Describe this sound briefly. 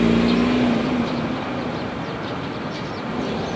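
Passing vehicle traffic.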